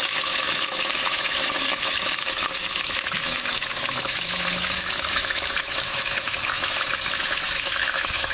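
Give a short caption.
Oxtail pieces frying in hot olive oil in a cast-iron potjie pot: a steady, dense sizzle as the meat goes in to brown.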